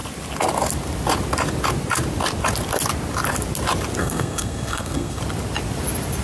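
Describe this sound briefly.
Handling a small plastic glitter container over a bowl of slime.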